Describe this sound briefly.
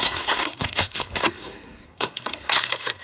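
Stiff plastic blister pack crackling and clicking as it is worked off its cardboard card and a small die-cast car is slid out.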